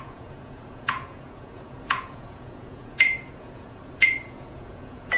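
Smartphone camera countdown timer sounding six short beeps about a second apart, the later ones higher in pitch, counting down to the start of recording.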